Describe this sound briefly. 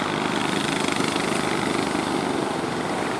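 A small outrigger fishing boat's engine running steadily, mixed with the wash of surf.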